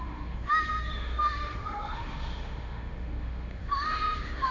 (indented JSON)
{
  "title": "Xinyi Road - A noncommissioned officer's death",
  "date": "2013-08-03 20:32:00",
  "description": "Protest against the government, A noncommissioned officer's death, Turned out to be a very busy road traffic, Sony PCM D50 + Soundman OKM II",
  "latitude": "25.04",
  "longitude": "121.52",
  "altitude": "34",
  "timezone": "Asia/Taipei"
}